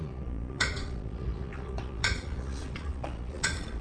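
Eating utensils clinking against a bowl and plate during a meal: three sharp clicks spaced about a second and a half apart, with a few fainter ticks, over a steady low hum.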